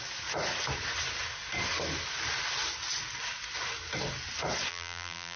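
Rice sizzling in the hot pilau mixture in a stainless steel pot while being stirred with a wooden spoon, with a steady hiss and a few irregular scraping strokes of the spoon.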